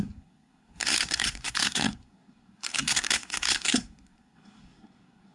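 A MoYu RS3M 2020 magnetic 3x3 speedcube being turned quickly through a Gd perm (G perm) algorithm, giving runs of rapid clicks: the end of one run, then two more runs of about a second each, the last ending about three and a half seconds in.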